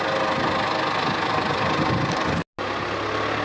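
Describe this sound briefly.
Farm tractor engine running while it tows a loaded flatbed trailer.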